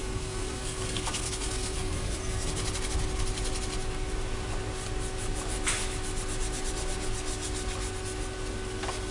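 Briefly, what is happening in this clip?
Tissue rubbed and wiped over the dusty metal chassis of a PS4, a scratchy rubbing in quick strokes, with a few sharp clicks. A steady hum runs underneath.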